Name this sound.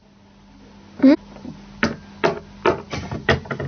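tap water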